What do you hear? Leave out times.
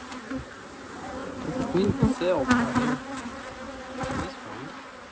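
Honeybees buzzing around an open hive, a steady hum with scattered knocks and clicks.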